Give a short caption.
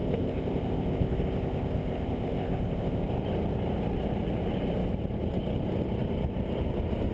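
Racing kart's small petrol engine running hard, heard from on board the kart, its pitch slowly rising and falling as the kart slows into corners and accelerates out of them.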